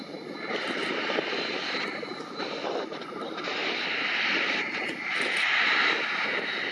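Twin Pratt & Whitney Canada PW545 turbofans of a Cessna Citation XLS business jet running at low power as it rolls out along the runway after landing: a steady jet hiss that swells about four and a half seconds in.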